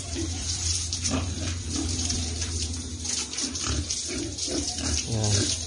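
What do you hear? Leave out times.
Water spraying from a garden hose onto grower-stage fattener pigs and the wet concrete floor of their pen, a steady hiss throughout. The pigs grunt now and then.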